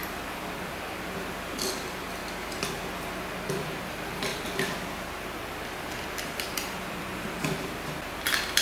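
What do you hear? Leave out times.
Scattered small clicks, taps and scrapes of a small screwdriver and screws against the plastic housing of a PTZ security camera as it is taken apart by hand, with a faint steady hum underneath.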